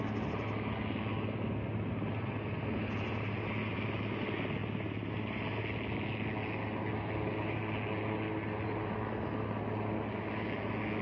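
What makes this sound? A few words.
helicopter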